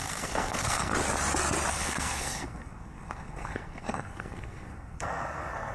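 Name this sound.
footsteps, lighter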